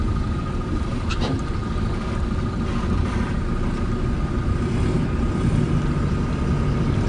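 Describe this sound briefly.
Motorboat engine running steadily as the boat reverses off its trailer into the water.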